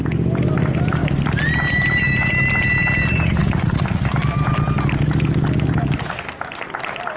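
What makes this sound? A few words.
motorcycle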